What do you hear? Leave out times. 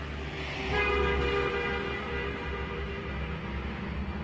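Road traffic: a heavy vehicle's engine rumbles by.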